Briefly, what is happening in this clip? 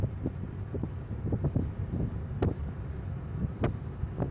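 Steady road and wind rush from a moving car, heard from the passenger seat.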